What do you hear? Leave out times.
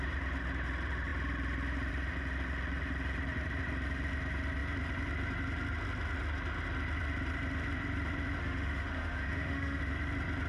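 Quarter midget race car's small single-cylinder engine running hard, heard close up from on board, steady with small rises and falls in pitch as it laps.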